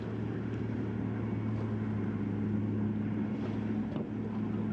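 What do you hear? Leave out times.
Amphibious Combat Vehicle's engine running with a steady low hum as it swims through the surf, with water rushing around the hull.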